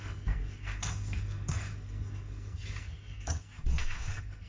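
Hands kneading soft sweet-potato dough in a stainless steel mixing bowl: scattered soft squishes and knocks over a steady low hum, with one louder thump about four seconds in.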